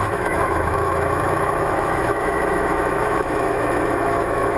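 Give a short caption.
Suzuki DL1000 V-Strom's V-twin engine running steadily on the move.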